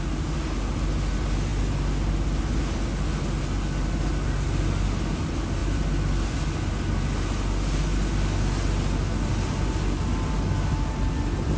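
Boat engine running steadily as a low rumble, mixed with wind on the microphone and the wash of rough breaking surf.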